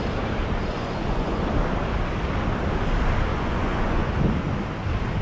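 Steady wind noise on the microphone over small surf washing up on a sandy beach.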